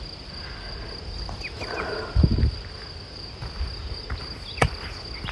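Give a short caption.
A steady high-pitched insect buzz, with a few scattered footsteps and scuffs of a hiker's boots on a rocky dirt trail.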